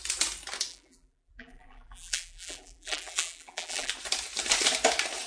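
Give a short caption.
Plastic cup-noodle seasoning and sauce sachets being shaken, crinkled and torn open.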